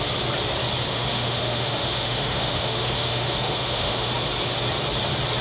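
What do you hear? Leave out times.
Kitchen tap running steadily, a full stream of water pouring into the sink, with a low steady hum underneath.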